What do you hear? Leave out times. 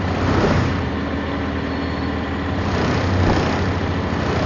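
Cummins ISC inline-six diesel of a 1999 NovaBus RTS transit bus, heard on board, running steadily at idle.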